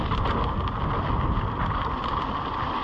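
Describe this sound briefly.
Mountain bike rolling down a dirt flowtrail: steady tyre noise on the trail surface mixed with wind on the microphone.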